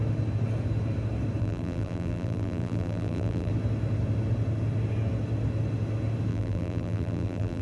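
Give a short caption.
Steady cabin drone inside a CRJ-900 regional jet climbing out after takeoff: the rear-mounted GE CF34 turbofans and the airflow, a strong low hum under an even rush with a faint high whine.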